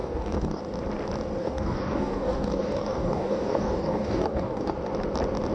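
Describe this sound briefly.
Wind rushing over the microphone and tyre and road noise from a racing bicycle ridden at speed, with a steady low hum and many small clicks.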